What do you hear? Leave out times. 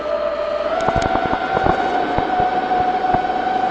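QAV210 quadcopter's RCX H2205 2633KV motors with DAL 5045 tri-blade props whining steadily in flight.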